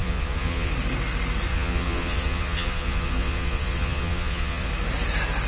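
Steady low electrical hum with a faint hiss over it, and one faint click about halfway through.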